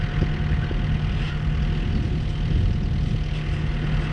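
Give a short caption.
Kubota SVL compact track loader's diesel engine running steadily.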